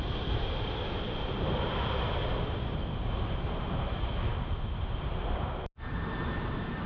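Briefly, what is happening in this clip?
Jet airliners on final approach passing low overhead: a steady engine roar with a high whine that slowly falls in pitch.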